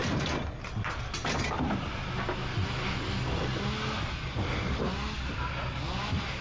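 Truck engine idling steadily, with two loud metal clanks in the first two seconds as scrap metal is thrown into the truck bed.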